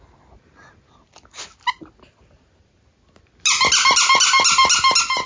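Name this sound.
squeaky toy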